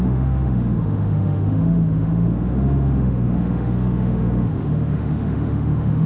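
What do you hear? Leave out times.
Jet ski engine running, its low pitch stepping up and down as the throttle changes.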